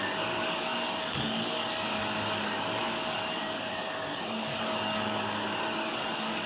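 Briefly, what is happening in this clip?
Shark upright vacuum cleaner running steadily as it is pushed over carpet: a constant motor and airflow noise with a steady tone in it.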